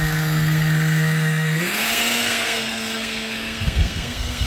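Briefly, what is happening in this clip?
Electric ducted fan of an RC boat whining, its pitch stepping up in two stages as the throttle is raised, held high.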